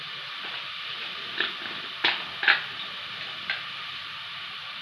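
Sesame oil frying garlic, ginger and curry leaves in a pot: a soft steady sizzle with several sharp pops and crackles between about one and four seconds in.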